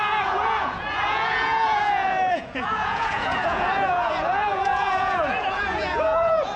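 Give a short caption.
A crowd of young voices shouting and chanting almost without a break, the high-pitched voices rising and falling, with only brief lulls.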